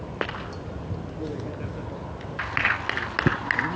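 A football struck once, then about five sharp kicks in quick succession near the end, roughly three a second, as balls are passed in a training drill.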